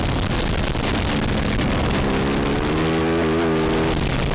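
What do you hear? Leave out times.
A 250 cc four-stroke kart engine, recorded on board, running hard and loud. Its pitch climbs under acceleration and drops off for the corners, several times over.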